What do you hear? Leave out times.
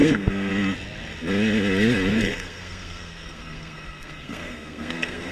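Off-road dirt bike engine under way, revving up and dropping back again and again as the throttle is opened and closed.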